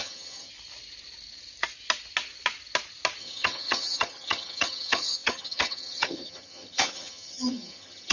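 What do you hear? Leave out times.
Kitchen knife chopping food on a cutting board.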